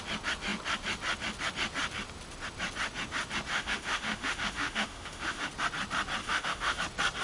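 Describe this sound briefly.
Opinel No. 12 folding saw cutting through a wooden branch by hand.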